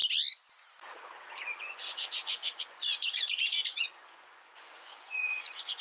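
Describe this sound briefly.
A songbird singing in phrases of fast repeated notes and trills, with short pauses between phrases.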